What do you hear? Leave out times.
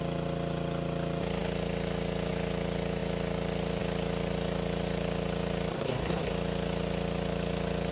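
Small petrol-engine water pump running steadily at a constant speed, with the rush of its discharge water jet. The engine's steady tone shifts abruptly a few times but keeps going throughout.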